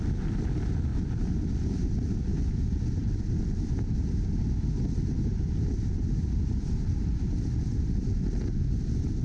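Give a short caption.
Steady low rumble of a moving car: road and wind noise, with no distinct events.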